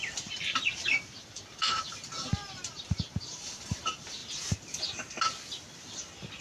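A metal ladle clinking against a steel cooking pot as it is stirred on the wood fire: a few sharp clinks with a short ring, the loudest about one and a half seconds in and another about five seconds in.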